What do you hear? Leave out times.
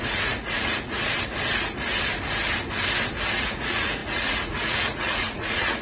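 Cylinder head of a Continental F244 flathead engine being slid back and forth on sandpaper laid on a flat MDF board, sanding its gasket face flat.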